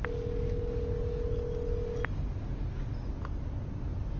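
Telephone ringback tone on a mobile call waiting to be answered: one steady beep lasting about two seconds, then after a two-second pause the next beep begins near the end.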